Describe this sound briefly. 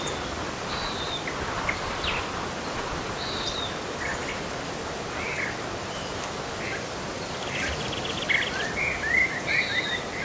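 Small birds calling: short high chirps and whistled notes throughout.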